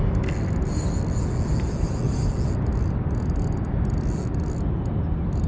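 Wind rumbling steadily on an action camera's microphone, with a faint high hiss rising for a couple of seconds about a second in.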